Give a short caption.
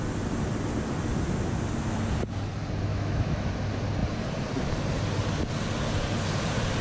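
River water rushing over a weir, a steady roar with wind buffeting the microphone.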